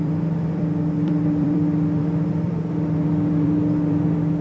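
A steady low hum with two held tones over a constant hiss, unchanging throughout.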